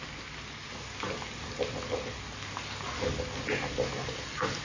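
Chopped garlic and red bird's-eye chilies sizzling in melted butter in a non-stick wok, with a wooden spatula scraping and knocking against the pan several times as it stirs.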